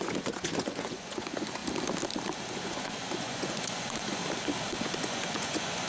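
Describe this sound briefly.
Steady rushing noise of floodwater running through a desert wash.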